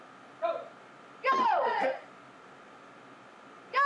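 Loud taekwondo kihap shouts with a falling pitch, one about one and a half seconds in and another starting near the end, each with a kick; a short quieter call comes just before the first, and a sharp snap follows it.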